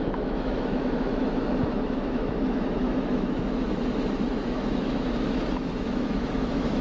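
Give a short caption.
LNER Peppercorn A1 Pacific steam locomotive 60163 Tornado working under steam as it approaches and passes hauling its coaches. The sound is loud and steady, with wheels clattering on the rails.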